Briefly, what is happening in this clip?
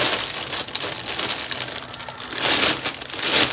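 Clear plastic packaging bag crinkling as it is handled and pulled about around a folded camouflage vest.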